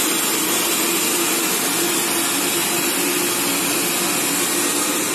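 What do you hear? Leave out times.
Robot vacuum cleaner running, a steady even whir with a hiss of its suction fan.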